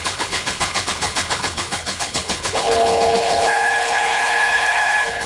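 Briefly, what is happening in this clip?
Hunslet 0-4-0 saddle tank narrow-gauge steam locomotive chuffing steadily as it works past.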